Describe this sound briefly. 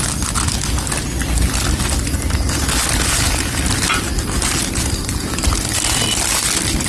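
Thin plastic food-handling glove crinkling and rustling in short scattered crackles as a hand grips and pulls apart a piece of sponge cake.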